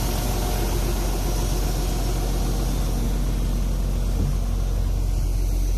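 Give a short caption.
Volvo FL box truck's diesel engine idling steadily.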